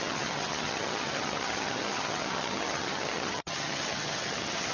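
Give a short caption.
Whitewater mountain creek pouring through a rocky chute and waterfall.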